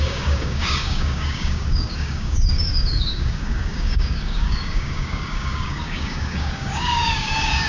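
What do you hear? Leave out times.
A 3-inch FPV quadcopter's BrotherHobby 1504.5 3950kv motors whining.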